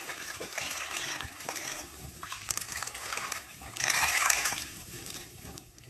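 Seawater splashing and sloshing as a mesh net bag packed with fish is dragged through shallow water, with louder splashes at the start and again about four seconds in.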